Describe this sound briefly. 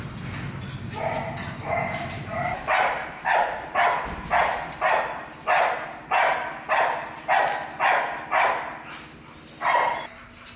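Dog barking.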